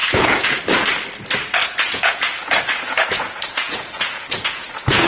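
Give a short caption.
Hand percussion: a quick, irregular run of sharp clicks and taps, some stronger strikes among lighter ones, with no steady tone beneath.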